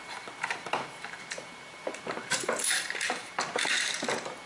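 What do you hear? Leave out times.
Small screwdriver tightening a brass terminal screw on a USB wall outlet while the outlet and its wires are handled: scattered metallic clicks and scrapes.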